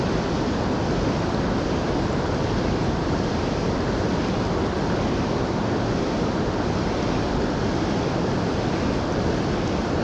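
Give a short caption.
Steady rush of fast-flowing river water, an even noise with no breaks.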